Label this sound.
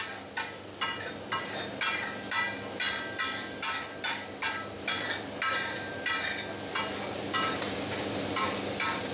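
spatula on griddle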